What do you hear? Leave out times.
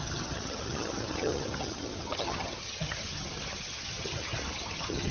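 Calm sea water lapping and trickling against the rocks at a cliff foot, with small irregular splashes and gurgles.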